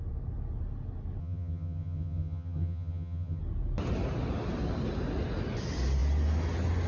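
City street traffic noise: a low, muffled rumble that opens up into fuller street noise about three and a half seconds in, with a louder low engine hum from a vehicle for the last couple of seconds.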